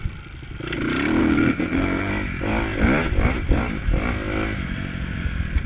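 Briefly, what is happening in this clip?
A motocross dirt bike's engine heard from the rider's chest while riding, its pitch rising and falling over and over as the throttle is opened and closed through the track. Wind rushes across the microphone, with scattered knocks and clatter as the bike hits bumps.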